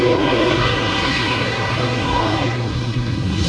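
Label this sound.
train horn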